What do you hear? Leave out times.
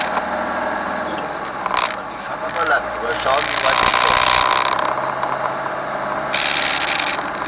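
Engine and road drone heard from inside a moving vehicle, with several short, louder rushes of noise over the top.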